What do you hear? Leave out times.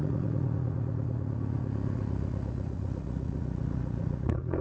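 Fiat 500 Turbo's exhaust heard close at the tailpipe.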